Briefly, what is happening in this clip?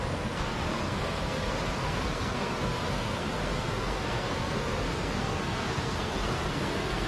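Steady rushing and churning of a class II whitewater rapid, river water pouring over and around rock ledges.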